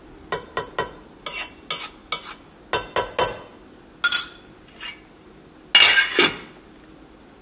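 A steel spoon clinks against a metal saucepan in a series of quick taps. Near the end comes a louder ringing clatter as the pot's metal lid is set on.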